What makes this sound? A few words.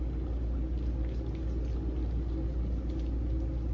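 skin rubbing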